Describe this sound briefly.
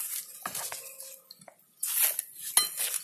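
Hands working crumbly goat manure into the soil of a plastic grow bag.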